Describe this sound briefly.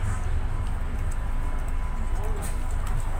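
Steady low rumble of a moving city bus heard from inside the passenger cabin.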